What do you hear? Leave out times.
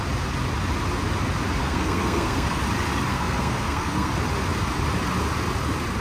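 WashTec SoftCare² Takt rollover car wash gantry running its program: a steady rushing noise with slow swells in level.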